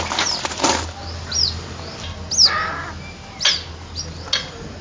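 Water birds: high, thin peeping calls repeat about once a second, mixed with several short rustling bursts of wing flapping.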